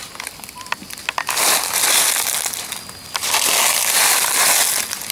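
Dry leaves crackling and crunching in two long bursts, about a second in and again about three seconds in, with a few sharp snaps between.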